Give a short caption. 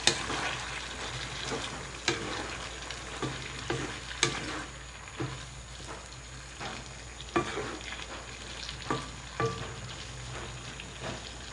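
Wooden spatula stirring a simmering adobo of chicken liver, gizzards and vegetables in a stone-coated wok.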